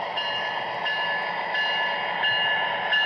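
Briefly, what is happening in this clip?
Sound system of an MTH Rail King O scale SD60 model diesel locomotive with Proto-Sound 3.0.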